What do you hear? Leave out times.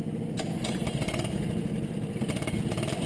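Go-kart engine running hard as the kart pulls away.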